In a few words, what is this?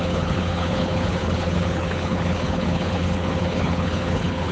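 combine harvester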